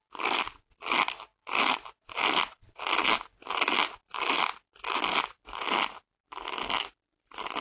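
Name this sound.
fingernail scratching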